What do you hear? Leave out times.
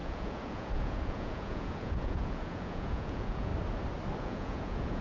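Wind buffeting the microphone: a steady rushing rumble, heaviest in the low end, rising and falling in gusts.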